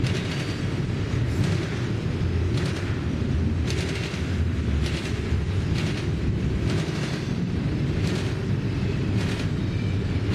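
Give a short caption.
Double-stack container freight train rolling past at a steady pace: a loud, heavy low rumble of the well cars, with repeated sharp clacks of wheels over rail joints.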